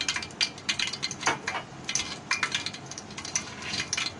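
Cooking oil heating in a steel pot, giving a steady scatter of irregular sharp crackles and ticks, several a second.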